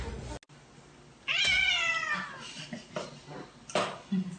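Domestic cat meowing: one long meow that falls in pitch, about a second and a half long, followed by a short sharp click near the end.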